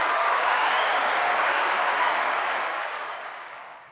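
Crowd applause, starting abruptly, holding steady, then fading out over the last second and a half.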